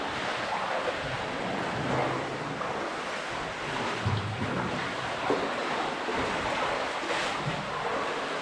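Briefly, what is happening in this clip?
Water sloshing and splashing as cavers wade knee-deep through a flooded cave passage, steady throughout, with a few dull low knocks.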